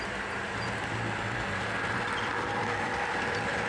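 HO scale model trains running on the layout's track: a steady rumble of motors and wheels on the rails, growing louder in the second half as a model freight train passes close by.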